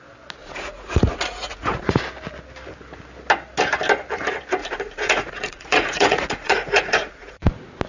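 A screwdriver and metal and plastic parts worked by hand at a steering rack's end bushing: irregular clicks, taps and short scrapes, with a few sharper knocks, the sharpest near the end.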